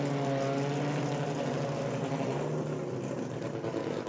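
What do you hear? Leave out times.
Rotary-engined drag cars running hard.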